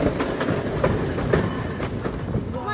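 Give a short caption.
Wooden roller coaster train rolling over wooden track, a steady rumble with scattered sharp clacks.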